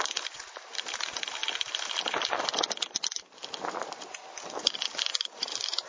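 Hand ratchet clicking in quick runs as it backs out the 10 mm bolts holding down the bottom of a plastic air filter box, with a brief break a little under three and a half seconds in.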